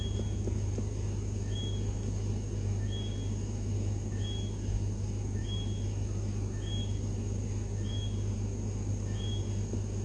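A steady low hum, with a short high chirp repeating about every second and a quarter.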